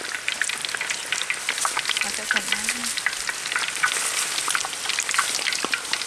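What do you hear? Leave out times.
Battered chicken pieces deep-frying in hot oil in a large wok: a steady sizzle with frequent sharp crackling pops, as more pieces are dropped into the oil.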